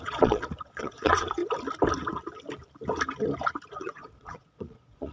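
Irregular water splashes and gurgling at the side of a small wooden canoe as a hooked fish is brought up to the surface.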